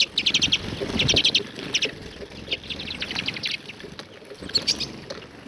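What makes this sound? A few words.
songbird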